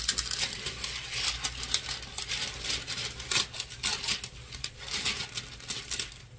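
Thin craft foil and tape film crinkling and rustling in the hands, a run of small irregular crackles.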